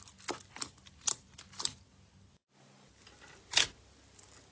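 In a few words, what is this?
slime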